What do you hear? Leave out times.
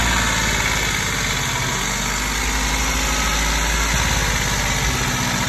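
Citroën C1's three-cylinder petrol engine running at a held fast idle, with a steady vibration. Its note changes several times as single ignition coils are unplugged to drop one cylinder at a time, a test to find which cylinder is misfiring.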